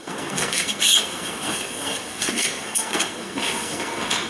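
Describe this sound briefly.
Calligraphy writing sounds: a pen or brush scratching across paper, with a few sharp clicks and taps of the writing tools.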